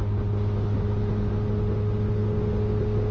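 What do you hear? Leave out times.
Outboard motor pushing a small aluminium jon boat at speed.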